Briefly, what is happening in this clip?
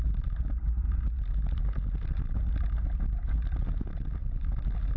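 Mountain bike ridden fast down a rough dirt trail, heard through an onboard GoPro Hero3: a loud low rumble of wind and trail vibration with scattered knocks and rattles over bumps.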